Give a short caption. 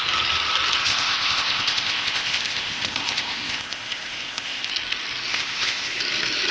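HO-scale model train running along its track, picked up by a camera riding on the train: a steady rushing noise from the wheels and rails, with a few sharp clicks.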